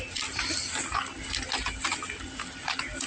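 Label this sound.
footsteps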